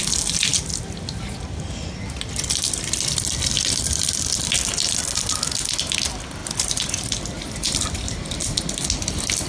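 Rain dripping and splashing onto wet concrete: an irregular patter of drops, thinning briefly about a second in.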